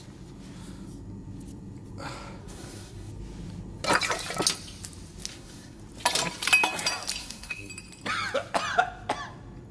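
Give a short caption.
A man coughing, gagging and gasping in several sudden fits as he pulls a thin tube out through his nose, over a low steady hum.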